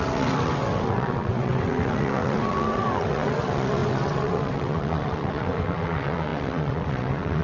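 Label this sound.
race car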